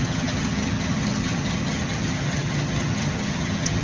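An engine idling steadily: a low, even hum with a constant higher tone over it.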